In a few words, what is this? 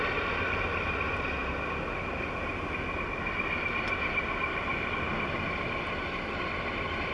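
tugboat engine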